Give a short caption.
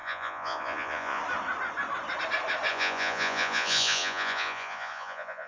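Several laughing kookaburras calling together in a loud chorus of rapid, repeated laughing hoots.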